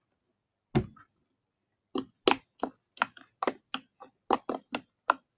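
Slime being kneaded and pressed by hand, giving sharp clicking pops as trapped air bursts: a couple of single pops, then a quick run of about a dozen, roughly three to four a second, stopping near the end.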